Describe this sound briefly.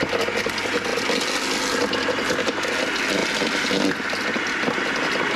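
Electric garden shredder running steadily, with its blades milling fish into berley, crackling and rattling as the pieces are chopped.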